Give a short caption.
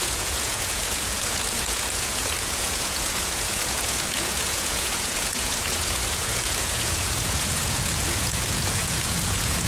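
Steady rain falling on lilac leaves and blossoms.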